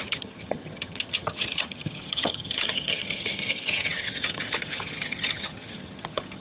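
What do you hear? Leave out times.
Sticky protective film being peeled off a sand-art board's adhesive surface, with crackling and scattered sharp ticks.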